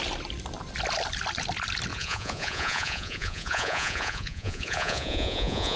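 Hands splashing and sloshing in shallow pond water at the bank, a run of irregular splashes as the water is scooped and rinsed.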